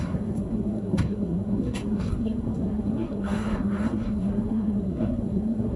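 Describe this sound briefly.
Scattered soft clicks of wooden chopsticks against a frying pan and quiet eating sounds as pieces of bean sprout pancake are picked apart and eaten, over a steady low hum.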